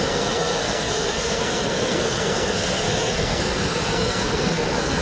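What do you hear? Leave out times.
Dustless (wet) abrasive blasting nozzle firing crushed glass at a painted brick wall: a loud, steady hissing rush as it strips cement-backed masonry paint down to the brick.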